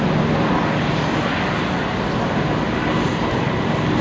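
Electric multiple-unit passenger train moving past close by: a steady rumble of wheels on the rails with a low hum under it.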